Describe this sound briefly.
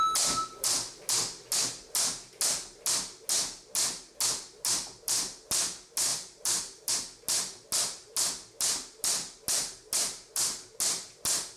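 An interval timer gives a short countdown beep.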